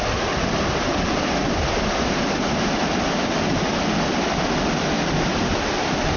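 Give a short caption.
Steady, loud rush of fast-flowing water.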